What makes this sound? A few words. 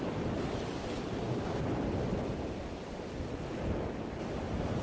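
ocean waves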